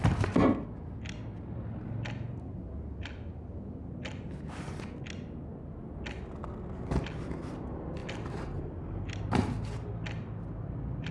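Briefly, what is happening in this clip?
Indoor room ambience.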